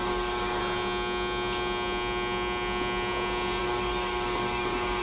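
Steady electrical mains hum, an even buzz with many overtones, holding at one level throughout.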